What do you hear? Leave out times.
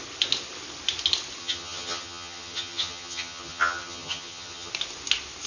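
Chicken kabab pieces deep-frying in hot oil in a kadai: a steady sizzle with frequent sharp pops and crackles.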